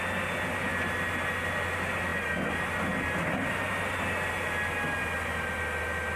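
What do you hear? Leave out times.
Hyundai 210W-9S wheeled excavator running under load, its engine and hydraulics giving a steady low hum with a high whine that bends up and down now and then as the boom works. It is pushing itself up onto a lowbed trailer.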